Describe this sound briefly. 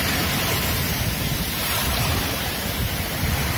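Sea surf breaking and washing up a sandy beach, the noise swelling and ebbing with each wave, with wind rumbling on the microphone.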